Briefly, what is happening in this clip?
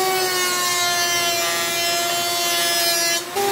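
Router in a benchtop router table running at speed, trimming the rough edge of a pallet-wood board.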